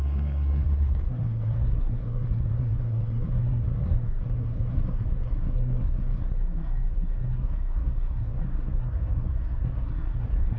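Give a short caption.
Mercedes-Benz Sprinter van driving, heard from inside the cab: a steady low rumble of engine and tyres on the road.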